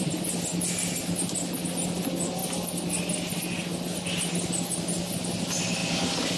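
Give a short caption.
Small birds chirping in many quick, high-pitched twitters, over a steady low hum.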